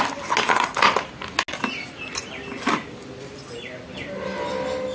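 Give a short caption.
Hands handling the parts of an opened Pigeon induction cooktop during reassembly.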